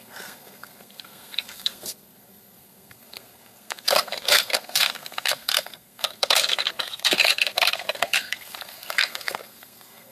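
Plastic toy pieces being handled, clattering and knocking together in a quick run of clicks and rattles. Only faint rustling comes first; the run starts about three and a half seconds in and stops near the end.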